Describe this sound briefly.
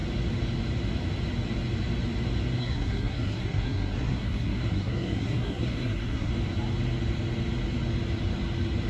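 Boeing 757-200 cabin noise while taxiing: a steady jet engine roar at low power with several steady whining tones, heard from a seat over the wing.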